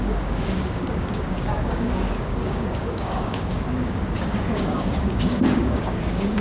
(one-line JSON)
{"title": "Festspielhügel, Bayreuth, Germania - “Hommage a RW and JC in the time of COVID19: soundscape”", "date": "2020-07-20 14:25:00", "description": "“Hommage to RW and JC in the time of COVID19: soundscape”\nOn Saturday, July 25th, the 2020 Bayreuth Festival with the singing masters of Nuremberg was supposed to open.\nBecause of the Corona virus epidemic the festival will not take place.\nOn Monday, July 20 I passed in front of the Festpielhaus in the early afternoon and I made a 4 channel surround recording of 4'33\" of sounds by placing the recorder on the central step of the main entrance door, obviously closed.\nIn non-pandemic conditions, it would still not have been the full fervency of the festival, but certainly, the situation would have been less quiet and, I suppose, you could have heard the sounds of the final days of rehearsal and preparations filtered out of the Festspielhause.\nStart at 2:25 p.m. end at 2:30 p.m. duration of recording 4’33”", "latitude": "49.96", "longitude": "11.58", "altitude": "369", "timezone": "Europe/Berlin"}